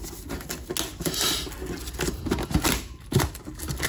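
Plastic shrink wrap crinkling and crackling as fingers pick at it and peel it off a metal trading-card tin. Irregular sharp clicks and crackles run through it.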